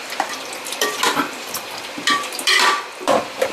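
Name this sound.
kitchen cooking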